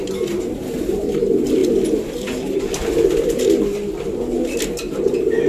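Racing pigeons cooing continuously in a loft of wire breeding cages, with a few faint clicks scattered through.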